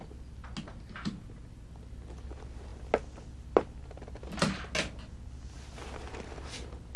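About five sharp taps and knocks spread over several seconds, two close together near the middle, with a brief rustle before the last one: a handbag and small objects being handled and set down at a desk.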